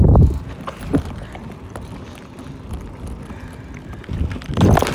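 Mountain bike riding along a tarmac road. A loud low rumble at the start settles into a quiet, steady rolling hum, and a few sharp knocks or rattles come near the end.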